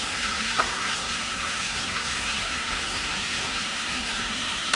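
Marinated boneless chicken thighs frying in hot oil in a skillet: a steady sizzle, with a light click or two.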